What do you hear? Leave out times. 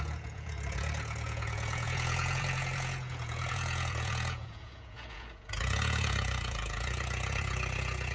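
Massey Ferguson tractor's diesel engine working under load while pushing soil with a front dozer blade. The revs ease off a few times and pick up again.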